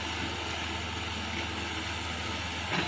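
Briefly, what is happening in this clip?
Diesel engines of a Hitachi mini excavator and a loaded dump truck running steadily under load as the excavator's bucket pushes the truck through mud, with a low drone and a few knocks.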